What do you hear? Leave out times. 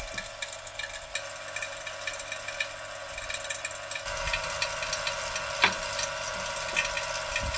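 Steady hum of a refrigeration vacuum pump running, evacuating a freshly repaired fridge system before it is regassed, with light clicks and clinks of metal tools being handled.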